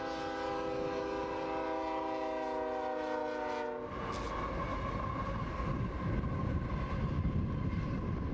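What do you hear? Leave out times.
Horn of a Canadian Pacific ES44AC-led freight train: a short blast.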